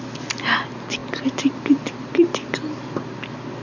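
A baby mouthing and sucking on its fists: a quiet run of short, wet mouth clicks and smacks, a breathy puff about three quarters of a second in, and a few soft, brief vocal sounds.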